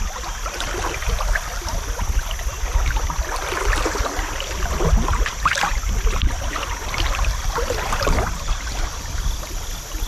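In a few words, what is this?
river water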